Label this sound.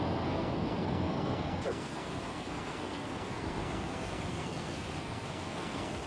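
ocean waves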